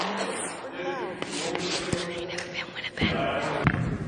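Indistinct voices and chatter in a large echoing gym, with a few sharp knocks scattered through; it grows louder near the end.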